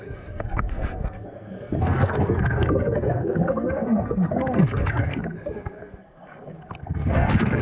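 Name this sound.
scuba bubbles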